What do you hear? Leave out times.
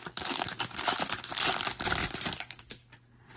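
Foil wrapper of a Topps baseball card pack being torn open and crinkled by hand.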